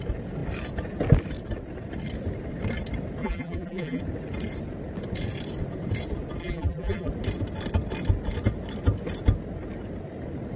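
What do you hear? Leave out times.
Extendable Stanley ratchet clicking through repeated strokes as a reverse-thread jam nut is tightened onto the blower motor shaft.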